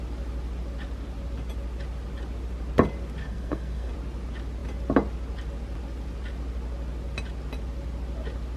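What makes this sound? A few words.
knife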